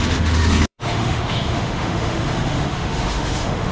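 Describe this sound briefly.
Steady low machine hum.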